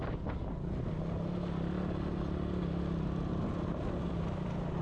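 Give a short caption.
ATV engine running steadily under way, its pitch rising and falling a little, with wind buffeting the microphone.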